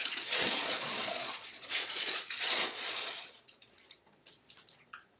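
Trading cards and pack wrappers being handled on a table: a rustling, crinkling noise with many small clicks for about three and a half seconds, then only a few faint taps.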